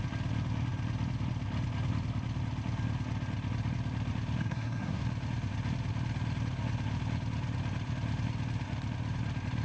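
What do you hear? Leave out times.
1982 Suzuki GS1100E's air-cooled inline-four engine idling steadily, with no revving.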